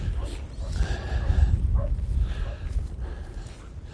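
Strong north wind buffeting the microphone in a steady low rumble, with faint sounds from cattle grazing close by.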